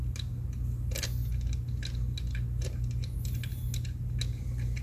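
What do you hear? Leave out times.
Small irregular metallic clicks and taps of the N55 fuel injector tool's anchor bolts being threaded in by hand, the metal tool shifting against the engine as it is tightened, over a steady low hum.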